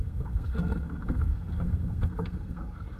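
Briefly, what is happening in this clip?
Steady low rumble of wind and water around a small boat at sea, with scattered light knocks and clicks of gear on deck.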